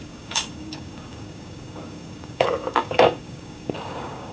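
Kitchen scissors snip through a piece of cooked adobo squid with one sharp click about half a second in. Around three seconds in comes a quick cluster of louder clicks and short squishy sounds as the squid is cut and handled.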